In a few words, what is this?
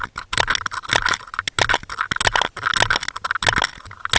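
underwater clicking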